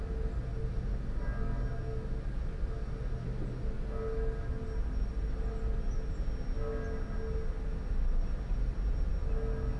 Berlin Bürknerstr., backyard window - backyard ambience /w bells
backyard ambience, churchbells, a few firecrackers
(raspberry Pi Zero + IQaudio Zero + 2x PUI AOM 5024)
Berlin, Germany, 31 December